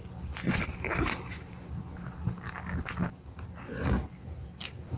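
Close-up hand-stitching sounds on a coated-canvas card holder: black thread pulled taut and knotted at the stitched edge, heard as a few short scratchy clicks and rasps.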